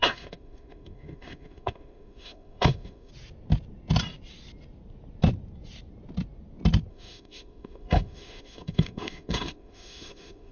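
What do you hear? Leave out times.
Hammer blows on a steel chisel breaking brittle rock.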